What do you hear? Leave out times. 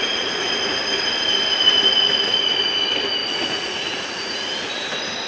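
ÖBB Nightjet night-train coaches rolling past on the rails with a steady rumble of wheels.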